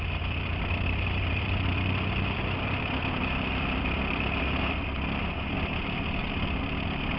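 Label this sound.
race car engine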